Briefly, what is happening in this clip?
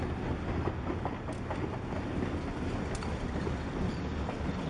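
Reading & Northern passenger train rolling past at close range: coach wheels clicking over the rail joints with scattered sharp clicks.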